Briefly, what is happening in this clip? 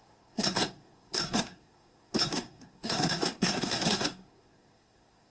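Manual typewriter keys striking the paper on the platen: a few spaced keystrokes.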